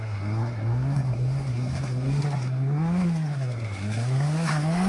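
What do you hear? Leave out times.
A car engine revving up and falling back again and again as the car slides around on wet tarmac.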